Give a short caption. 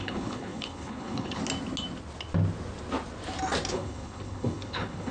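Metal hand tools being picked up and handled as a tap wrench is fitted onto a tap: a scatter of light clicks and clinks.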